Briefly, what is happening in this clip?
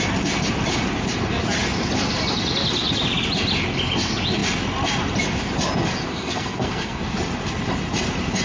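Narrow-gauge passenger train running away along the track, its rumble fading, with the wheels clicking sharply over the rail joints.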